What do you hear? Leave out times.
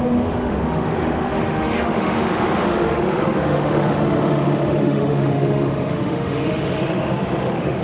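Loud, steady drone of an aircraft passing overhead, its tones slowly shifting in pitch as it goes over.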